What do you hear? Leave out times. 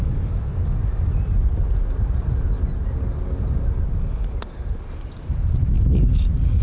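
Wind buffeting the microphone with a steady low rumble.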